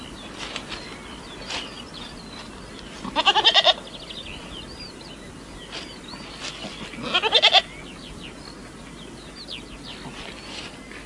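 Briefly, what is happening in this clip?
Goat kids bleating.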